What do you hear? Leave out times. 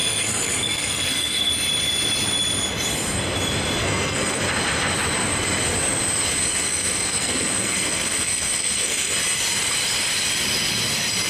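Double-stack intermodal container train rolling past on a curve: a steady rumble of steel wheels on rail, with long high-pitched squeals from the wheel flanges that hold steady tones and shift pitch now and then.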